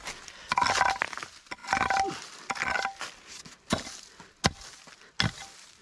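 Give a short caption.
Pickaxe digging into stony soil around a large rock.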